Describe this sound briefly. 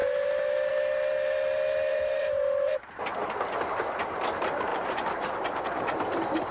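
Steam locomotive No.5 Hercules of the 15-inch-gauge Romney, Hythe & Dymchurch Railway running steadily, its exhaust and wheels on the rails making a continuous clatter.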